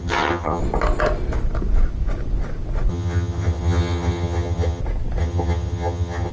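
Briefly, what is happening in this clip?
Screwdriver backing out the four small screws of a Sensus R275 gas meter's index cover: faint scraping and scattered small clicks.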